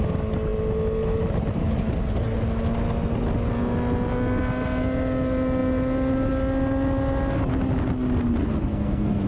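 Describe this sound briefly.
Motorcycle engine running hard on a race track, heard from on the bike.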